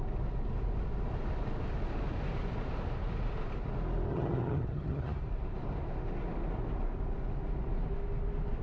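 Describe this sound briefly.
Tesla Model 3 Performance at track speed.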